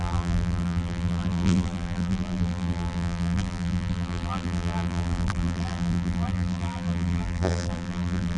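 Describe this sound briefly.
Jeep Wrangler engine running at low revs as it crawls slowly over logs and dirt mounds, its note wavering a little with the throttle, over a steady low rumble. Background crowd voices, with a few short knocks.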